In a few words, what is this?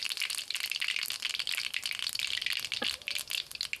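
sizzling oil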